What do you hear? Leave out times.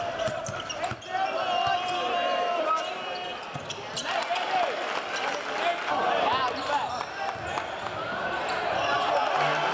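Basketball game sound in a large gymnasium: a steady din of crowd voices over court noise, with the ball bouncing on the hardwood floor.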